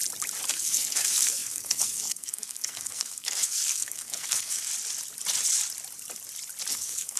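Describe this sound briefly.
Sea water sloshing and lapping against a kayak hull.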